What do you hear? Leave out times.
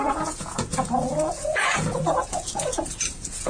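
Domestic hens clucking in short bursts while they feed, with sharp clicks of beaks pecking at the food bowl.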